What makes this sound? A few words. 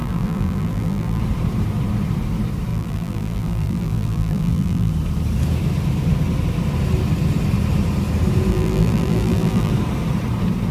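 car engine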